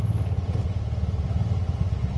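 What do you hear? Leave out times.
Can-Am motorcycle engine idling steadily, an even low-pitched run with no revving.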